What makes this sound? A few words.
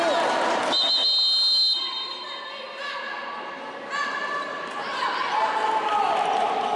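whistle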